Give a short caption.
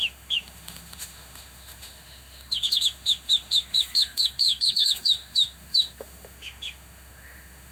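Ducklings peeping.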